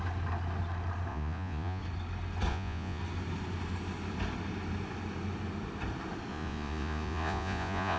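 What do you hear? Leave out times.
Heavy diesel dump truck engines running steadily.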